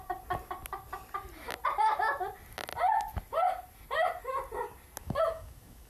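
A girl laughing in a long run of short pulses, quick and light at first, then louder, about two a second.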